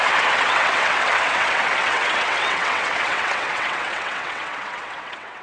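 Audience applauding, fading out over the last few seconds.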